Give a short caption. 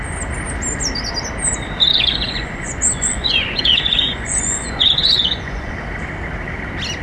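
European robin singing.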